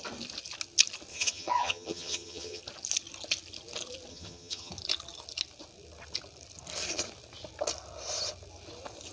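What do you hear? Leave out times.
Close-up wet eating sounds: chewing and lip smacking on mouthfuls of dal and rice eaten by hand, with many irregular sharp clicks and squishes.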